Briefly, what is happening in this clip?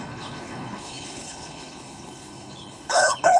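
Roosters crowing.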